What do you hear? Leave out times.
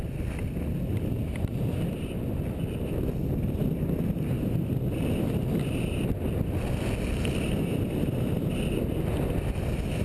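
Wind buffeting an action camera's microphone while descending a ski slope at speed, mixed with the hiss and rumble of sliding over packed snow.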